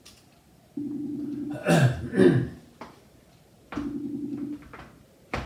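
Outgoing call ringing tone from a computer: two steady rings, each just under a second long, about three seconds apart. A cough falls between them and a short knock comes near the end.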